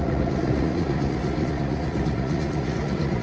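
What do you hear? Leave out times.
Diesel locomotive engine running with a steady drone as it hauls a passenger train past, with the carriage wheels clattering on the rails.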